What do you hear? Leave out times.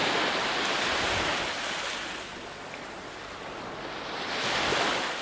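Ocean surf.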